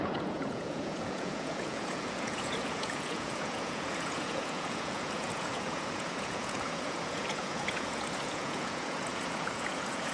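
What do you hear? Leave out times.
Fast, shallow river current rushing steadily.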